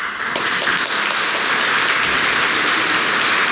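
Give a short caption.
Audience applause breaks out suddenly just after a moment of near silence and carries on steadily.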